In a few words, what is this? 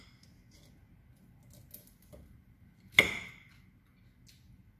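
fork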